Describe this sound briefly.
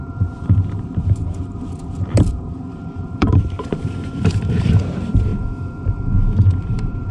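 Scattered clicks and knocks of a drill being handled and positioned.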